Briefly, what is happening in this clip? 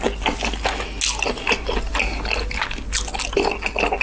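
Close-miked chewing and crunching of food: an irregular run of sharp wet clicks and smacks from the mouth.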